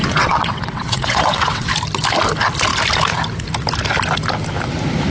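Liquid sloshing and splashing in a plastic tub as a hand swishes an action figure through it, in quick irregular wet splashes.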